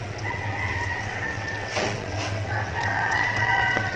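A rooster crowing faintly, drawn-out high calls that grow stronger toward the end.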